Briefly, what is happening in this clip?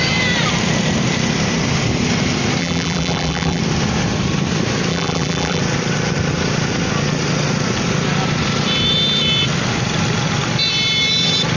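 Small motorcycle engines running steadily as they ride along, a low even drone, with a few short high-pitched calls over it.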